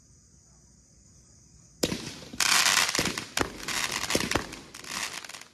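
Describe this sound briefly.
Legendary Fireworks 'Treasure Island' 20-shot cake firing a rapid series of shots: launches and bursts with crackle between them.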